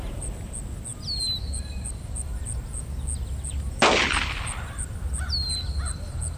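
Outdoor ambience with a steady low rumble. A bird gives two short falling whistled calls, and a single sharp, loud bang rings out about halfway through and dies away quickly.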